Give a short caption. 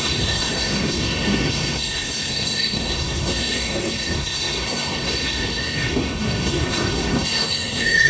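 Loaded coal hopper cars rolling past steadily, their wheels running on the rails, with high wheel squeals coming and going.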